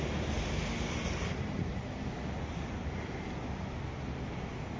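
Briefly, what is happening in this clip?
Steady city road-traffic rumble with some wind on the microphone.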